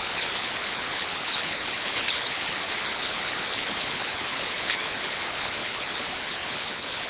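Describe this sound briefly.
Steady rain falling on a fish pond: an even hiss with scattered sharp ticks of single drops landing close by.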